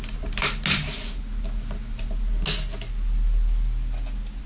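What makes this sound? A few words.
CD case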